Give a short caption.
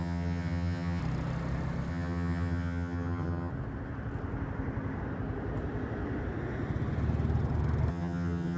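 2001 Honda Foreman Rubicon 4x4 ATV's single-cylinder engine running while the quad is driven, its pitch rising and falling several times as the throttle is opened and eased off.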